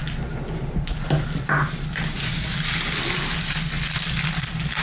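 Plastic bubble-wrap packaging crinkling as it is handled, starting about two seconds in, after a couple of small knocks, over a low steady hum.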